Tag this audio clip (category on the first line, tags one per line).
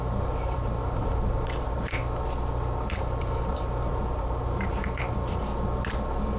Sound effects > Objects / House appliances
Blue-brand
Blue-Snowball
close
foley
open
permanent-marker
top